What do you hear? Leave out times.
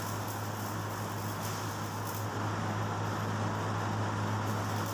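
Stick welding: the electrode's arc crackling and sizzling steadily over a constant low hum.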